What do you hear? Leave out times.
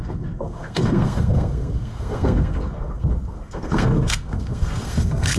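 Water slapping and lapping against the hull of a low layout boat sitting on choppy water, a steady low rumble, with a few sharp clicks and knocks scattered through.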